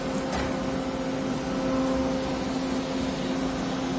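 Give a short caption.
Aldi robot vacuum cleaner running steadily over a tiled floor, a continuous motor and fan hum with its side brushes sweeping.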